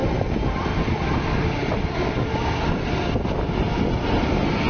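Indian Railways WAP-7 electric locomotive hauling an express train slowly away from the platform: a steady low rumble from the locomotive and its wheels on the rails as it approaches.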